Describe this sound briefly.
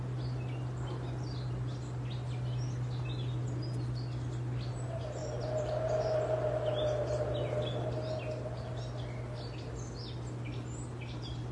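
Wild birds chirping and calling in short scattered notes over a steady low hum.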